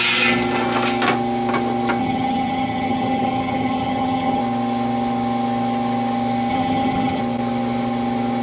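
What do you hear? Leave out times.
A small wet saw's diamond blade cuts through a fossilized shark coprolite.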